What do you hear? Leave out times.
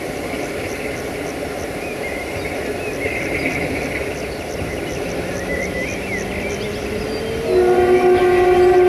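Romanian 060-DA diesel locomotive's horn sounding two long single-note blasts.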